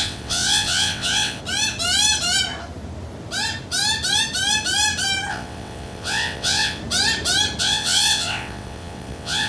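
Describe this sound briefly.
Juvenile Australian magpie begging.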